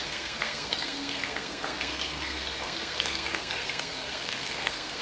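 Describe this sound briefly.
Batter-coated boneless chicken pieces deep-frying in hot oil: a steady crackling sizzle with many small pops.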